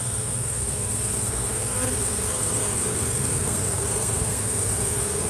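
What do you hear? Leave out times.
A honeybee swarm humming steadily, the mass of bees crawling up a wooden ramp into a hive. A thin, steady high tone runs over the hum.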